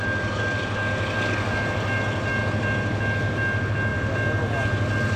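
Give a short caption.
Approaching CN freight train led by an SD70M-2 diesel locomotive sounding its multi-chime air horn.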